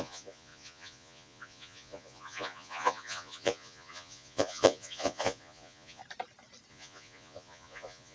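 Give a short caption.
A whisk beating milk, eggs and mashed banana in a plastic bowl: irregular clicks and taps of the whisk against the bowl with a wet sloshing.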